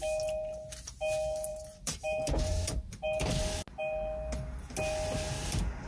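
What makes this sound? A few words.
car horn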